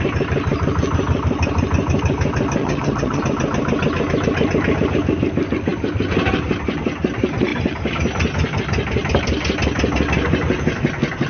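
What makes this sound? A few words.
boat engine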